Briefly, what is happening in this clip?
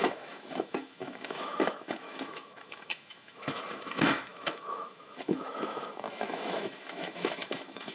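Handling noise from VHS tapes on a shelf: a string of clicks, knocks and scrapes as the cases are touched and slid out.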